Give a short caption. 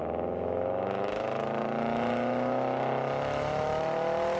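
2017 Subaru STI's turbocharged flat-four run at full throttle on a dyno, breathing through a catless downpipe and a muffler-deleted catback.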